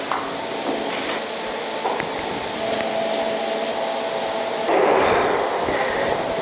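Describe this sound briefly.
Metal tubing being handled and set down on a sheet-metal door panel.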